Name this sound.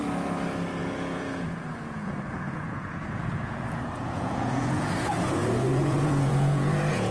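car exhaust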